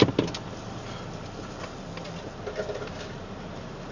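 Car engine idling, heard from inside the cabin as a steady low hum, with two or three sharp clicks just after the start.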